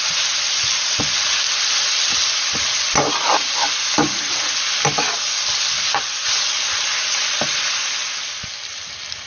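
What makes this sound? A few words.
frying vegetables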